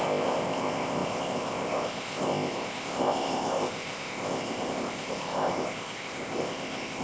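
Car-wash pressure-washer lance spraying a jet of water onto a motorcycle's front wheel and the wet concrete, a steady hiss that swells and dips. The water pressure is weak, which the rider remarks on.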